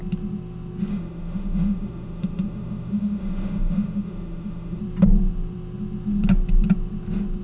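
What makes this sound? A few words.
mouse click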